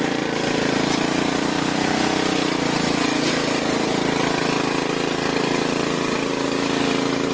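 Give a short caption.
Riding lawn mower engine running loud and steady while it is driven through mud, its note dipping and rising a few times as the load changes.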